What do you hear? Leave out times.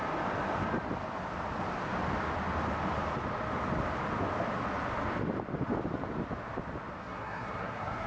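Tugboat's diesel engine running steadily as it pushes a barge, a low hum under a steady wash of outdoor noise.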